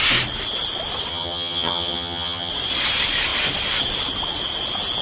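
Steady high-pitched chirring of insects in tropical forest, a continuous high tone with a fainter higher one above it. A short hiss of noise right at the start.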